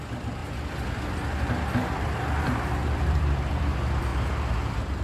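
Caterpillar 320D tracked excavator's diesel engine running under load as the machine works in mud, a steady low hum that swells about halfway through.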